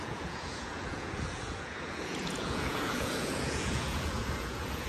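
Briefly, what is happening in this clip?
City street ambience: a steady rush of traffic with wind buffeting the microphone.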